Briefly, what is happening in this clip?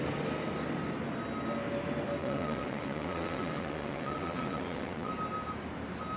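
Caterpillar articulated dump truck reversing.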